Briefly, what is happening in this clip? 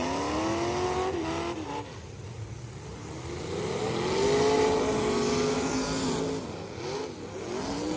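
Several demolition derby car engines revving hard, their pitch sweeping up and down over and over as the cars accelerate, reverse and ram one another.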